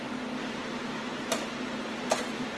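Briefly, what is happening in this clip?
Irregular clinks and clanks of steel.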